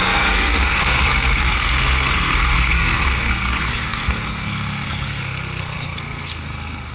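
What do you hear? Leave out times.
Can-Am Maverick side-by-side's engine being driven hard, revving up and dropping back again and again through acceleration and lifts.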